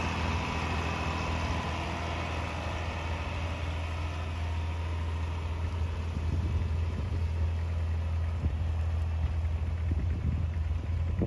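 1967 John Deere 4020 tractor's six-cylinder engine running steadily under load while pulling a plow through the soil.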